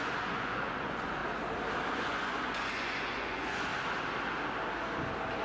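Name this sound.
ice skates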